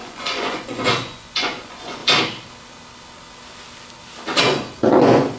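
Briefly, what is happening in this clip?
Steel pieces being slid and set down on a plywood work table: a run of short scrapes and knocks, a pause.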